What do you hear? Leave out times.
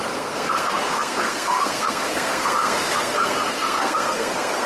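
Steady rush of water running down a water-slide flume, with scattered short distant voices over it.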